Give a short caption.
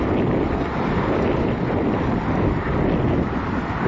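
Distant jet engines of a Boeing 757-200F freighter running on the ground, a steady rumble mixed with gusty wind buffeting the microphone.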